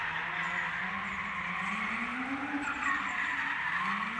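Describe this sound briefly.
Toyota Chaser JZX100's straight-six engine revving up and falling back again and again as the car drifts, with its tyres squealing throughout.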